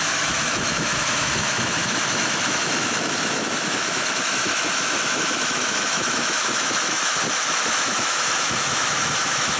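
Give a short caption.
John Deere 6215R tractor's six-cylinder diesel engine idling steadily.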